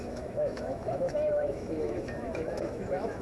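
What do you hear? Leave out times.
Overlapping, indistinct chatter and calls from many voices of players and onlookers, with a few sharp clicks or knocks.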